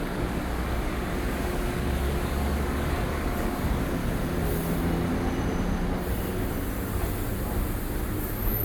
Ruifang, New Taipei City - Railway platforms